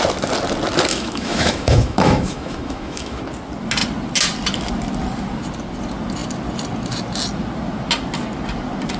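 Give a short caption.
Plastic wrapping crinkling and small metal exhaust fittings (a band clamp, bolt and wrench) clinking and being set down on a hard surface.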